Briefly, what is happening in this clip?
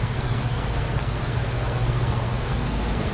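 Fire burning in a fire pit: a steady rush of noise over a low rumble.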